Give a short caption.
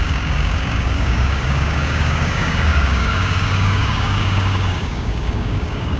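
Road traffic: cars and buses running in slow, heavy traffic, a steady engine rumble and road noise.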